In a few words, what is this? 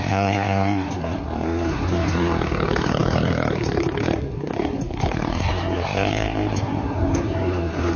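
ATV engine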